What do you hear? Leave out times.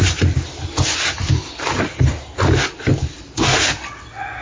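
A hand kneading soft, wet dough in a plastic bowl.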